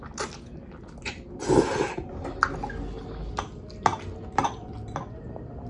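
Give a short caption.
Close-up eating sounds: a person chewing and slurping spicy ramen noodles, with scattered sharp clicks of a metal fork against the bowl.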